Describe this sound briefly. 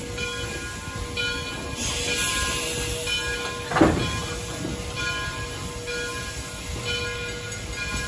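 Frisco 1630, a 2-10-0 steam locomotive, and its tender rolling slowly past, with bursts of steam hiss.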